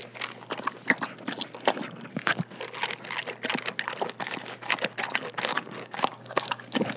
Sound effects > Animals
Dog Chewing
If some sounds are ASMR, this is the opposite. Recording of my dog eating dinner extremely close mik'ed with the Lom Usi. Definitely a weird one.